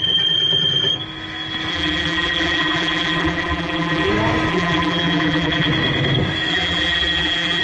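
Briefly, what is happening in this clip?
Mazak CNC lathe turning a crankshaft.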